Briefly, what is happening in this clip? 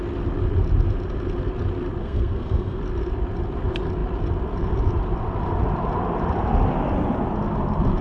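Wind rushing over the microphone of a bicycle rider in motion on a Dahon Mu D10 folding bike, over a steady rolling hum from the tyres on the paved bike lane.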